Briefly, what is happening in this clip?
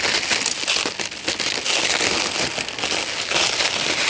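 Clear plastic shrink wrap crinkling as it is pulled and peeled off antenna parts by hand, a dense run of sharp crackles.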